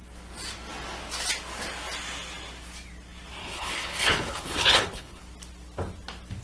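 Wood-framed trailer floor panel being slid onto a steel trailer frame: wood scraping and rubbing over the metal rails, with two louder scrapes about four and five seconds in. A steady low hum runs underneath.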